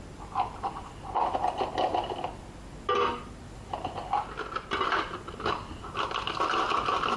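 Small steel shotgun parts being picked up off a workbench mat and dropped into a clear plastic tub: scattered clicks and light rattling in three bouts, with a sharper knock about three seconds in.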